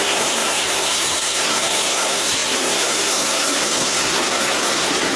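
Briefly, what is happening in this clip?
Water spraying steadily from the jets of an automatic train washing plant, a continuous even rush.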